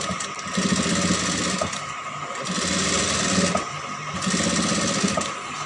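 Industrial sewing machine stitching satin fabric in three short runs, stopping briefly between them.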